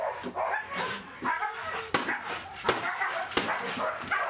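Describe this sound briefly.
Dog barking repeatedly during bite play on a sleeve.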